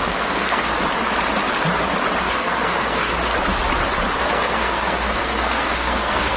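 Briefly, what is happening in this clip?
Shallow river rushing steadily over a stony riffle, the water running a little high.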